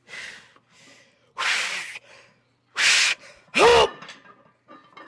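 A man's sharp, forceful breaths: one soft and then three loud rushes of air, the loudest ending in a short strained grunt about four seconds in, as he psyches up for a heavy lift. A few faint clicks near the end.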